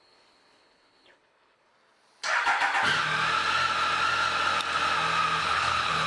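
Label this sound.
motorcycle engine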